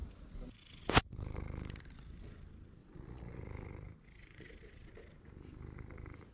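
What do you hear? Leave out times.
Tabby cat purring close to the microphone as it is stroked.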